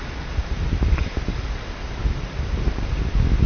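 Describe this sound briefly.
Low, uneven rumble of wind buffeting the camera's microphone.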